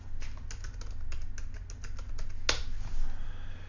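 Typing on a computer keyboard: a run of quick keystrokes, with one louder click about two-thirds of the way through, over a low steady hum.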